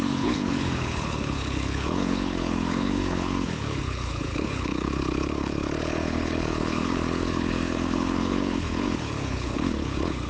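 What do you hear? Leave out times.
Off-road motorcycle engine running, its revs rising and falling over and over as the throttle is worked.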